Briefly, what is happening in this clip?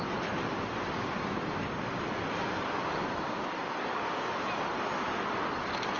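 Jet airliner's engines at takeoff power, a loud steady roar mixed with gusty wind on the microphone.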